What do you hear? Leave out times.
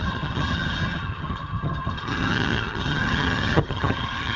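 Two-stroke single-cylinder engine of a 1983 Yamaha IT250 enduro motorcycle revving up and down as it is ridden over rough trail, with frequent knocks and clatter throughout.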